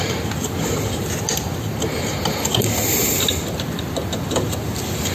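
A few faint, sharp clicks and taps of small plastic and metal parts being handled, the clearest about one and a half seconds in and a few more around three seconds in, over low room hiss.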